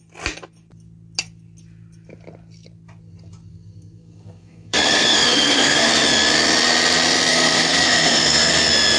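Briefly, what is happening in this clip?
A knife cutting a carrot on a plastic cutting board: irregular chops and clicks.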